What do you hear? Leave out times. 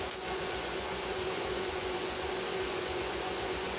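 TIG welding arc running: a steady hum over an even hiss, with a few sharp clicks scattered through it.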